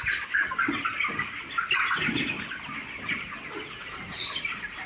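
A flock of broiler chickens calling faintly, many short overlapping chirps and clucks.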